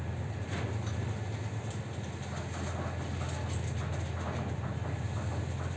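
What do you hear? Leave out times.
Steady low drone of a ship's engines and machinery heard inside the wheelhouse while underway, with light rattling and clicking throughout.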